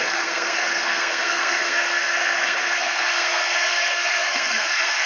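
Handheld craft heat tool (embossing heat gun) switched on and running: a steady fan whir with a high whine that rises briefly as the motor spins up, then holds level. It is blowing hot air to dry chalk paste.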